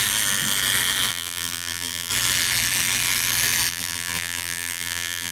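Toy fishing game's gear mechanism running steadily as it turns the pond of fish.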